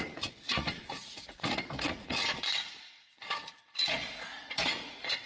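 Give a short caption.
Hydraulic floor jack being pumped to lift the car, giving a series of irregular metallic clanks and clinks.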